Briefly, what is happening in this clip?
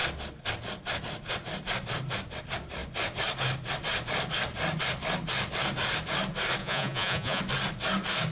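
Handsaw cutting through the foot of a wooden door surround, its blade held flat on an offcut.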